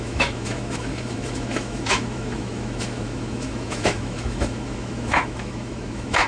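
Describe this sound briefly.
Kitchen knife chopping vegetables on a wooden cutting board.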